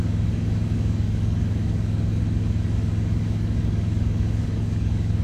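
Steady low hum of an idling truck engine, heard inside the cab.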